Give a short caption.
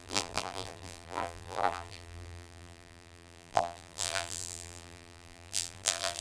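A spoon clinking and tapping against a plastic cup and a coffee jar as coffee and sugar are spooned in: scattered sharp clicks and knocks, a few brief scraping hisses, over a low steady hum.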